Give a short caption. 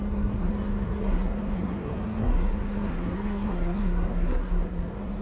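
Off-road vehicle's engine running at a steady pitch while driving a trail, heard as a constant drone over low rumble from the ride.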